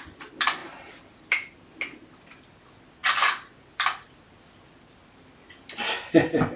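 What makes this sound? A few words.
camera shutter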